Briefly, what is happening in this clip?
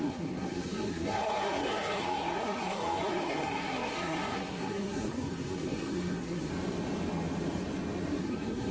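Freight cars rolling through a grade crossing, with a steady rumble and wheels clattering over the rail joints.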